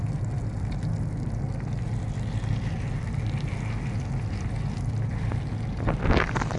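Salmon fillets frying in a pan with a steady sizzle. About six seconds in, a brief clatter stands out above it.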